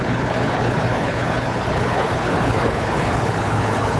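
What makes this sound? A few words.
truck engine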